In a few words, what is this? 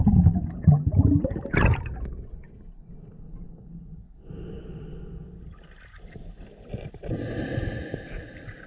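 water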